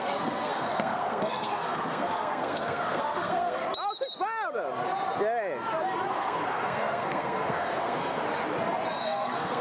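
Basketball game on a hardwood gym court: sneakers squeaking, the ball bouncing, and players' and spectators' voices echoing in a large hall. A few louder squeals come about three and a half to five and a half seconds in.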